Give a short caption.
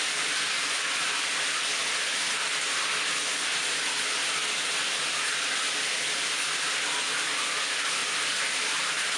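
Shower running: a steady, unbroken hiss of water spraying, even in level throughout.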